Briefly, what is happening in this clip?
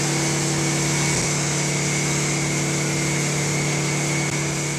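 Fire hose flowing under pump pressure: a steady pump-engine drone with the high hiss of the water stream, unchanging.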